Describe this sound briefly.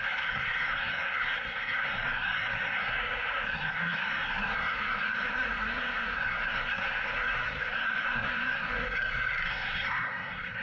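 Arrma Kraton V3 RC truck's brushless motor and drivetrain whining on a 6S battery, heard up close from a camera mounted on the truck, with tyre and road noise underneath.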